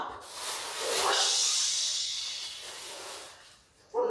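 A person making a long, drawn-out 'shhh' hiss with the mouth to imitate spraying water, swelling in the middle and fading away before the end.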